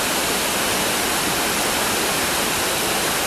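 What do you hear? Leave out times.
Waterfall and the cascading stream below it: a steady rush of falling water over rocks.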